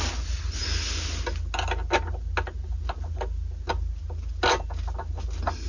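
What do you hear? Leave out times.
Scattered small clicks and taps of a metal propeller and its nut being handled and fitted onto a baitboat's motor shaft.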